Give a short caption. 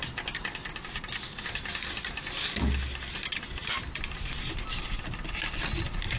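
Stainless-steel wet-canvas carrier clips clicking and jangling as they are pushed onto the corners of two stacked canvases.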